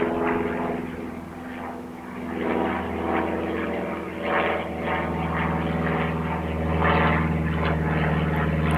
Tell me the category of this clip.
Soundscapes > Other